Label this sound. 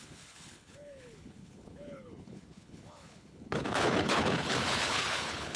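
explosion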